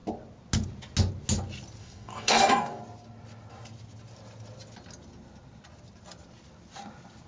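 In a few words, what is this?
tools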